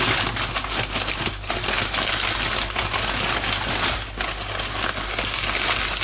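Crumpled newspaper packing rustling and crinkling as it is handled, with many irregular crackles.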